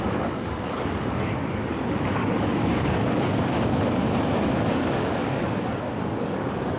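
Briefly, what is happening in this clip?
Sea waves washing up over a sandy beach, with wind on the microphone.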